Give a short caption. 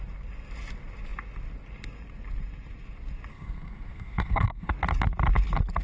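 Mountain bike descending a dirt singletrack: a steady low rumble of wind on the microphone and tyres on the trail, with scattered small clicks and ticks.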